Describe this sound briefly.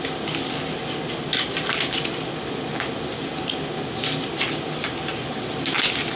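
Paper crackling and rustling in short irregular clicks as a paperback comic book is handled and its pages turned, over a steady low hum.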